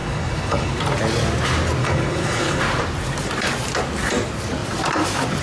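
A few sharp clicks and knocks, four of them in the second half, from the metal parts of a manual desktop paper guillotine being handled, over a low steady hum.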